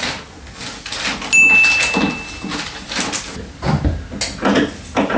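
Scattered knocks and clatter of wooden flat-pack wardrobe panels and fittings being handled during assembly, with a brief high steady tone about one and a half seconds in.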